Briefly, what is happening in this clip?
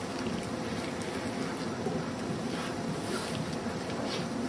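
Steady hiss and low hum of continuous background noise, with a few faint light ticks.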